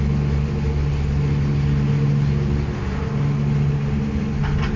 Maribor, Pohorie ropeway station - pole resonating
the resonant poles of the Pohorje ropeway can be heard all over the place. it also seems to be a popular place for downhill bikers, many of them are rushing down the hills. nature is in a rather bad shape here.
(SD702, DPA4060)